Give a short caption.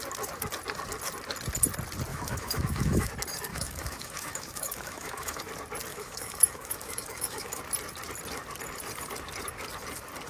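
Dogs panting as they walk on leash, with light clicks and jingles from their chain collars.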